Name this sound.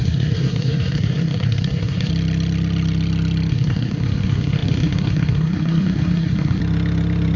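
car engine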